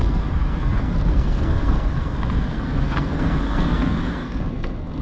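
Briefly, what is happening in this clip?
Wind buffeting the microphone of a fast-moving action camera on a dirt trail: a steady rush with a deep rumble. A few short sharp knocks come through it here and there.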